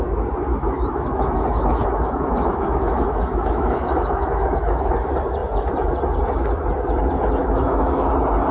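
Small birds chirping, a quick run of short high notes, over the faint low rumble of a 3TE10MK diesel locomotive approaching far off, slowly growing louder.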